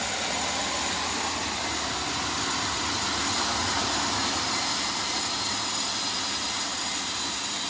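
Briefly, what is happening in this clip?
Concorde's Olympus 593 turbojet engine running on a ground test.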